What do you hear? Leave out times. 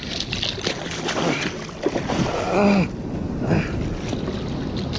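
A hooked corvina splashing and thrashing at the surface right beside a kayak as it is drawn alongside, with water sloshing against the hull.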